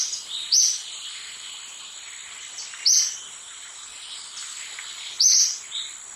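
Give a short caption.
Forest ambience.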